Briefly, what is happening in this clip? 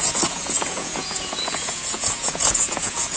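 A large knife slicing the rind off a fresh pineapple on a wooden chopping board: irregular crunchy cuts and sharp knocks of the blade against the board, over a steady high hiss.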